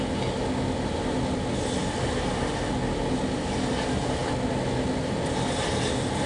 Soundscapes > Urban
Blacksmith nearby 1
Furnace noise. Grinding. Hammering. The blacksmith instructs his apprentice. Some birdsong in the background.
soundscape, ambience, field-recording, blacksmith